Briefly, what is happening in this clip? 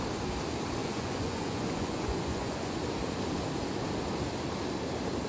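A swollen, muddy river rushing through rapids over boulders: a steady, unbroken rush of white water.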